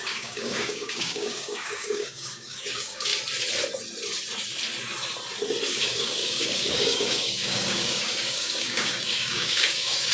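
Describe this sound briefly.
Handheld shower spraying water, rinsing a wet golden retriever's face and muzzle.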